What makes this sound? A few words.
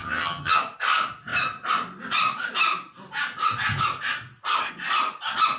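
puppy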